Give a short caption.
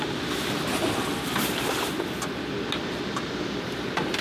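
A heavy canvas cover is pulled and fastened over a helicopter's nose. Fabric rustles and scattered sharp clicks and knocks come from the cover's fittings, over a steady low rumble.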